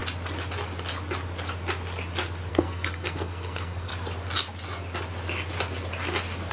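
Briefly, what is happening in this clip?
Close-miked chewing and biting of roasted pig (lechon), with many small crackles and mouth clicks and a few louder snaps, over a steady low hum.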